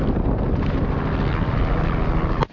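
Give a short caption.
A helicopter running close by, a steady loud rotor-and-engine drone.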